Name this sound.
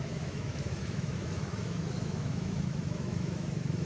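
engine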